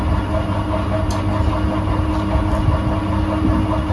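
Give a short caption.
A steady low machine hum, like a running motor, with a few faint clicks.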